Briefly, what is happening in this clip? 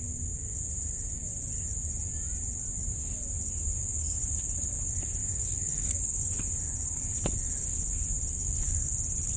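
Insects trilling in one unbroken, high-pitched drone, over a low rumble.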